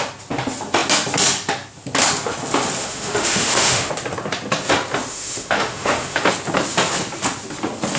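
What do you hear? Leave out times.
Brown paper carrier bag rustling and crinkling in irregular bursts as a cat crawls into it and shifts about inside.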